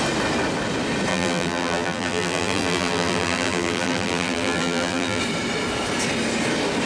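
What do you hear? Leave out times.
Double-stack intermodal freight cars rolling past at a grade crossing: a loud, steady rumble and clatter of steel wheels on rail, with faint wheel squeal.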